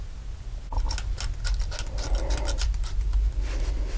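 Handling noise from hydroboost hose lines and their metal AN fittings being moved by hand: a quick run of light clicks and rattles starting about a second in, with some rustling.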